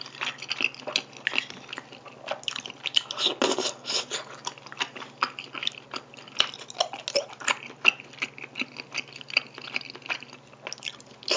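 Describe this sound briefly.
Close-miked chewing and wet mouth sounds from eating chewy rice cakes, wide glass noodles and bacon in black bean sauce. Irregular short smacks and clicks go on throughout, a few of them louder.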